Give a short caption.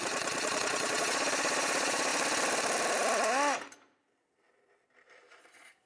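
Power tool driving a socket on an extension to loosen rusty 12 mm exhaust flange nuts.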